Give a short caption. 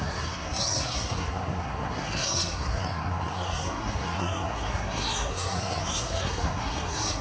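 Birds chirping in short scattered calls over a steady low rumble of outdoor background noise.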